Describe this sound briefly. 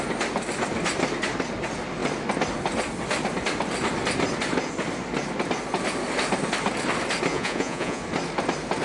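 An electric locomotive runs past at close range with a steady whine.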